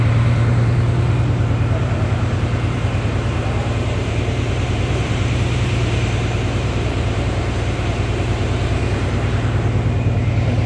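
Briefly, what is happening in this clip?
River ferry's engine running steadily under way: a constant low drone with a fast, even throb.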